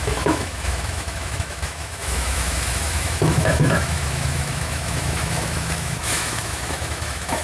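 Chicken breast and vegetables sizzling steadily in a frying pan over a gas burner, with a few brief knocks of a spatula in the pan, the loudest about three and a half seconds in.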